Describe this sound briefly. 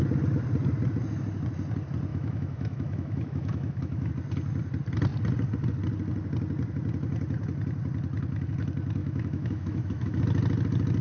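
Exhaust of a 2017 Harley-Davidson Iron 883 Sportster's air-cooled V-twin through Vance & Hines Shortshots slip-ons, stage 1 tuned, as the bike is ridden at low speed.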